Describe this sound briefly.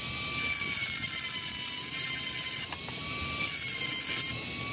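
Tacklife rotary tool running at high speed with a small abrasive bit, its motor whining steadily and wavering slightly in pitch.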